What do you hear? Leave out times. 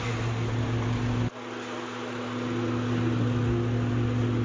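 Jeep Wrangler Unlimited's engine running at a steady pitch.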